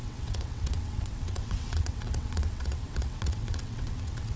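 Long fingernails tapping and clicking on a hard dragon figurine: quick, irregular light taps, several a second, over a steady low hum of recording noise.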